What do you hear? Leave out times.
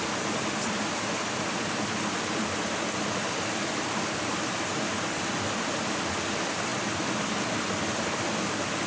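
Steady, even rush of running water with no change in level.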